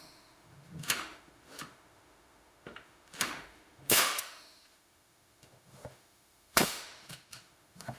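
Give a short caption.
Pneumatic nail guns firing nails into wood.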